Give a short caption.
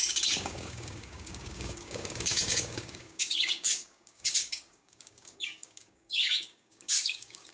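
Caged budgerigars chirping in short, sharp calls throughout.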